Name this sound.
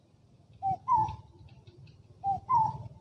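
bird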